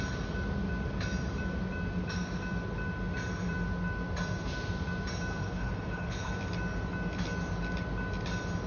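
Distant diesel freight train out of sight: a low steady rumble with a faint steady whine and soft ticks about once a second.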